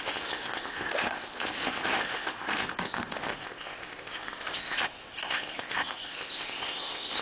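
Footsteps crunching through dry leaf litter along with the camera being handled: irregular crackles and rustles, loudest a little past the middle.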